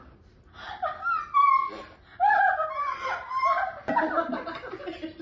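Several people laughing together in high-pitched bursts of giggles and snickers. A single short, sharp sound comes near the end.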